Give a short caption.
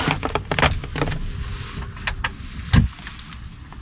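Knocks and clatters as a kettle and water jug are handled and set down.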